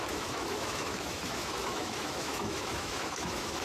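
Steady rain falling, an even hiss with a few faint drop taps.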